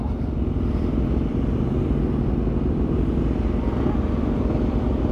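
Motorcycle engine running steadily at a slow, even pace under way, with dense road and wind noise and no sharp changes.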